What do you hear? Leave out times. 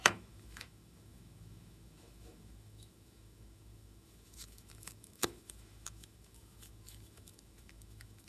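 Scattered clicks and light taps of small plastic items and tubes being handled over a glass bowl of slime, irregular and sparse.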